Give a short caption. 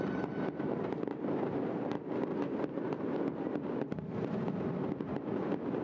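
Aerial firework shells bursting in quick succession, their bangs running together into a continuous rumble without pause.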